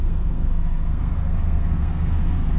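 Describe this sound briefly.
Scania Fencer F1 bus engine idling steadily, heard from inside the driver's cab as a low, even hum.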